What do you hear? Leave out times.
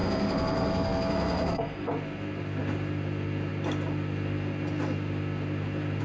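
Samsung EcoBubble front-loading washing machine running a wash cycle.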